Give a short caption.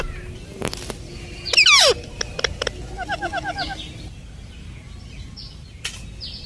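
Rose-ringed parakeets (Indian ringneck parrots) giving loud, high-pitched calls in short bursts, about six in all, some in quick pairs. Fainter runs of rapid ticking notes sound between the calls.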